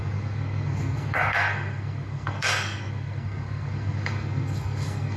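Plastic felt-tip marker parts being pulled apart and set down on a wooden table: two short scrapes about a second in, then a sharp click, with a few fainter clicks later, over a steady low hum.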